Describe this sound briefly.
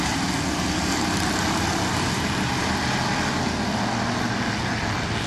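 A field of Street Stock race cars running laps around an oval track, a steady engine drone heard from the grandstand.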